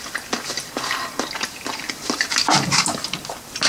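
A mouthful of sausage-and-cheese salad being chewed, with soft wet mouth sounds and small irregular clicks. There is a brief hum near three seconds, and a sharp click of the clear plastic tub and white plastic fork being handled near the end.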